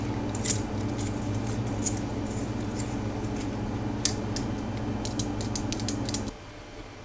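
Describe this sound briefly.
Small metal flashlight parts clicking and clinking as they are handled and fitted into the turned wooden body, in scattered light taps.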